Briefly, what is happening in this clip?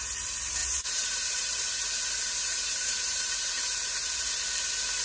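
Smoked bacon sizzling as it fries.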